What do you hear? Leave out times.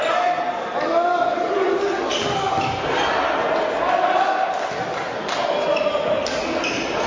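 Indoor volleyball rally in a large, echoing sports hall: the ball is struck sharply several times, spread through the rally, over steady shouting and calling from players and spectators.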